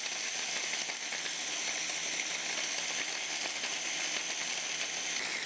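Small electric food chopper running steadily, grinding dry biscuits into fine crumbs, with a high motor whine over the grinding. It stops near the end.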